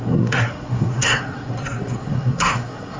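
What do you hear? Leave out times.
Several light, irregular clicks and taps of plastic and metal as hands seat and clip a CPU heatsink and fan onto a motherboard inside a computer case.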